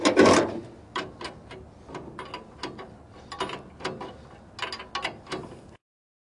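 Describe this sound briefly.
Wrench tightening the steel adjusting bolts of a cracker plate on a John Deere forage harvester: irregular metallic clicks and clinks.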